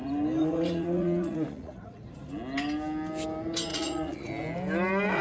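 Simmental cattle mooing: three long, drawn-out calls from more than one animal, partly overlapping, the loudest near the end.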